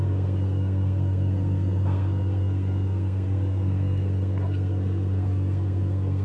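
A small engine running steadily, giving a constant low hum with even overtones and no change in speed.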